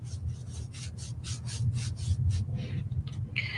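Paintbrush bristles brushing paint onto a flat wooden cutout: faint, quick back-and-forth strokes, about four or five a second.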